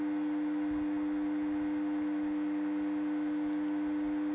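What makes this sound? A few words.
electrical hum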